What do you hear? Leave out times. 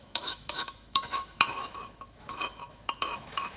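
A utensil stirring and scraping inside an earthenware jar.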